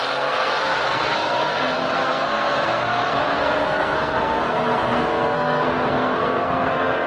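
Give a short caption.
Two drag-racing cars, one a Lamborghini Huracán V10, launching hard and revving up through the gears with quick upshifts, the engine pitch climbing and dropping back at each shift.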